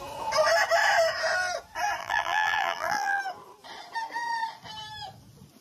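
Gamefowl roosters crowing: one long cock-a-doodle-doo starting about half a second in, each phrase ending on a falling note, then a second, shorter crow about four seconds in.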